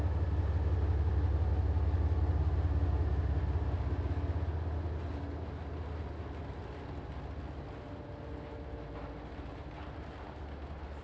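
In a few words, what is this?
diesel locomotive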